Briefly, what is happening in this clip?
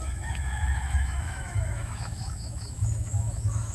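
A rooster crowing faintly.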